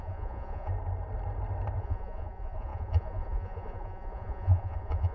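Steady low rumble of wind and tyre-on-pavement vibration picked up by a handlebar-mounted GoPro on a moving bicycle, with a few light ticks.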